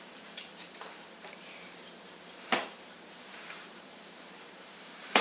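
Two short, sharp knocks about two and a half seconds apart over quiet room tone, from a red stick vacuum being pushed and tilted on carpet while switched off.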